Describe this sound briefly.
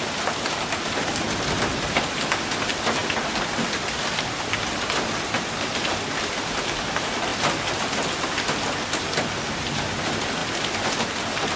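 Heavy rain and hail falling steadily, with frequent sharp clicks at irregular intervals as hailstones strike pavement and a car's hood.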